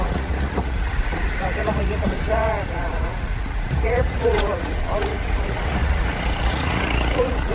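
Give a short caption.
Steady road noise of a motorcycle ride: wind buffeting the microphone over the rumble of the engine and tyres, with no change in pace.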